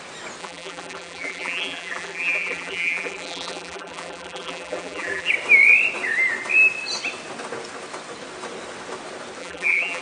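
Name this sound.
songbird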